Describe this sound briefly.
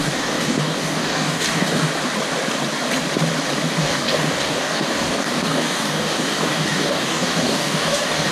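A small creek trickling down over rock in little cascades.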